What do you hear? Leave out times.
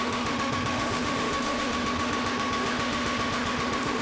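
Extremely loud, clipped and distorted noise: a dense, rapid machine-gun-like crackle over a steady two-note buzzing tone.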